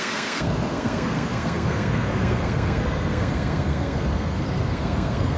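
Big typhoon-swell surf with wind on the microphone: a steady low rushing noise that switches on abruptly less than half a second in, after a brief softer hiss.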